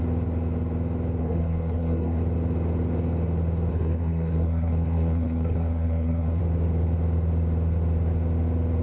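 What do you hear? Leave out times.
Piper PA-28 light aircraft's piston engine and propeller droning steadily, heard from inside the cockpit as the plane climbs.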